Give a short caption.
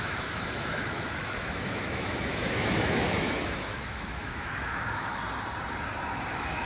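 Ocean surf washing on the shore.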